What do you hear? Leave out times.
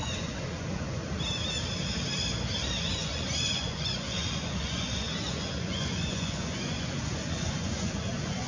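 Outdoor ambience.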